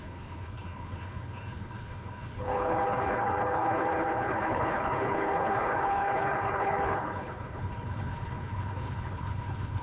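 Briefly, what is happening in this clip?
CSX freight locomotive's air horn sounding a series of steady chord blasts: two long, one short, one long.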